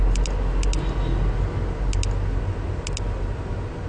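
Computer mouse clicking four times, each a close pair of sharp clicks, over a low steady hum.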